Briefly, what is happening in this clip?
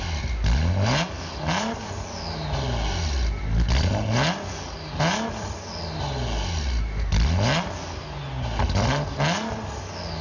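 Nissan GT-R R35's twin-turbo V6 running through a custom exhaust system.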